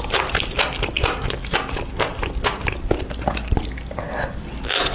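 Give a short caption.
Close-miked chewing and biting of enoki mushrooms in chili sauce.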